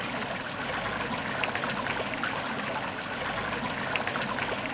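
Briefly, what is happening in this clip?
Ornamental fountain with water splashing and trickling steadily into its basin, with many small drips and splashes.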